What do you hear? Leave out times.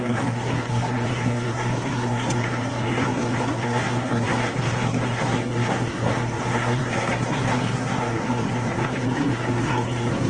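Top-loading washing machine filling: a steady stream of water pouring and splashing into the tub from the fill inlet, with a low steady hum underneath.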